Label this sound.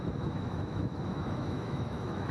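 fireworks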